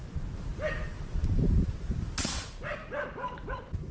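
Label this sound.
dog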